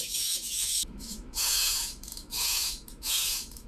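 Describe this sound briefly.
Repeated bursts of hissing noise.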